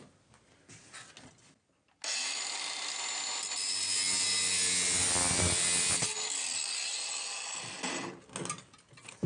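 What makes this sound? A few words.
power tool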